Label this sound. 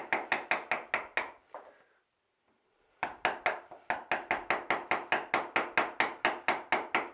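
mallet and chisel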